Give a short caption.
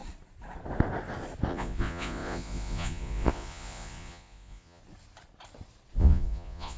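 Irregular work and handling noises around a car's wet rear window during tinting: rustling, scrapes and scattered knocks.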